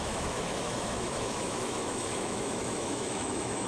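Gas-turbine engines of a super modified pulling tractor running at full power while dragging the sled. It is a steady, jet-like whine held at one high pitch over a dense rush of noise.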